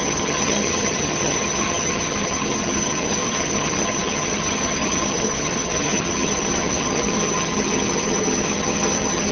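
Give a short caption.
MultiCam 5000-series CNC router milling 3/4-inch aluminum plate with a 1/2-inch single-flute (O-flute) spiral bit: the spindle and cutter run steadily with an even, unbroken tone and a constant cutting noise.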